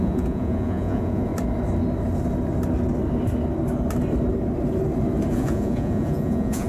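Diesel regional railcar running, heard from inside the driver's cab: a steady low drone of engine and wheels on rail, with a few sharp clicks as it rolls over track joints and points.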